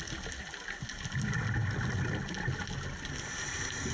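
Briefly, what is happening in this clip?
A scuba diver breathing underwater, heard through the camera's housing.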